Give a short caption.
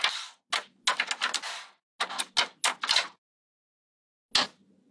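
Magnetic balls clicking and snapping together as strips and sheets of them are pressed into place, in quick clusters of sharp clicks.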